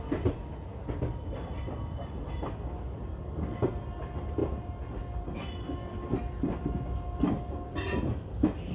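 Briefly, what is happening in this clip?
Indian Railways passenger coach running over the rails, heard from the train itself: a steady low rumble with irregular clacks as the wheels cross rail joints and points.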